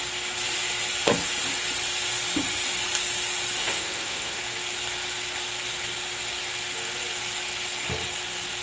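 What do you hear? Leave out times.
Pork pieces sizzling as they fry in a pot, a steady hiss.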